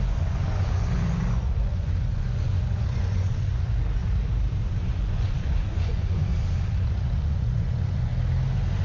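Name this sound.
street traffic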